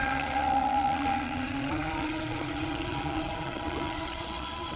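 Radio-controlled speedboat running fast on the water, its motor giving a steady whine that steps up in pitch about two seconds in.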